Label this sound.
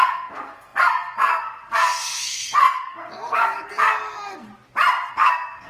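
dog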